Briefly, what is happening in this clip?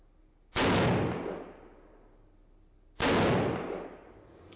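Arsenal SLR-101s milled-receiver AK rifle in 7.62x39 firing steel-cased rounds in slow semi-automatic fire.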